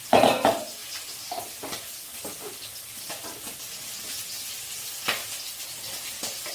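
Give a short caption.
Oil sizzling in a steel wok on a gas stove, with scattered clinks and knocks of a steel bowl and utensils.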